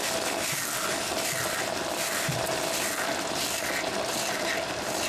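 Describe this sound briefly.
Chopped tomatoes, red bell pepper and onions in tomato paste sizzling in an electric rice cooker pot: a steady, soft crackling hiss.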